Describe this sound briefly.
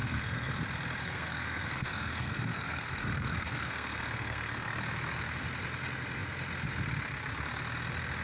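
Tractor diesel engine running steadily while it pulls a mini round baler through loose straw.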